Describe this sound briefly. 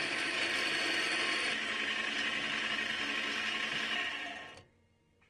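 Small metal lathe running, its gears whirring, while a twist drill in the tailstock bores into a spinning stainless steel rod.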